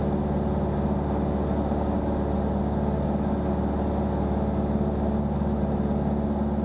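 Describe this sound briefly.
Single-engine propeller airplane's engine and propeller droning steadily in level flight, heard from inside the cockpit. The pitch and loudness hold constant.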